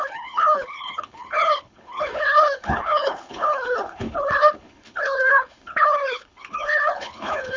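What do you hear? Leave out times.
Several month-old puppies whining and yelping without pause in short, wavering calls as they squabble over raw meat, with short clicks and knocks from gnawing on meat and bone.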